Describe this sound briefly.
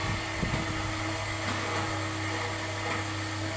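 Okuma & Howa ACT-20 CNC turning lathe running, with a steady whine.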